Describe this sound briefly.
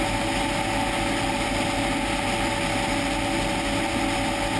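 Helicopter in steady flight: engine and rotor running evenly, a steady hum over a rushing noise.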